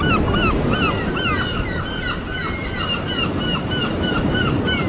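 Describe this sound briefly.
A flock of birds calling all at once, many short calls that bend up and down in pitch, over a steady rushing wash of noise.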